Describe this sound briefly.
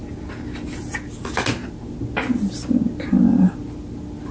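Oracle cards being handled by hand.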